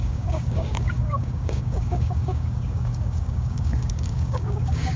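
Young Buff and Lavender Orpington chickens, still at the age of peeping like chicks, making many short soft chirps and clucks as they forage.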